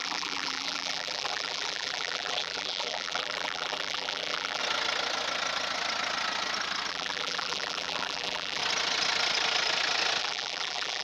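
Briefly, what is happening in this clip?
Alfa Romeo 164's VM 32B turbodiesel engine idling with a steady diesel clatter, heard close up in the open engine bay.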